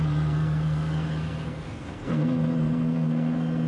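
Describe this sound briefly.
International 9400 truck's diesel engine running steadily under load, heard inside the cab.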